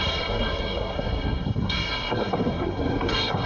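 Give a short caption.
Train horn sounding four short blasts over the rumble of an approaching train. The rumble grows louder throughout, with a few sharp clacks from the rails as the train runs over the track.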